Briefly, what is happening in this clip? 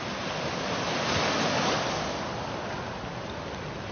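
Small sea waves breaking and washing up a pebbly beach.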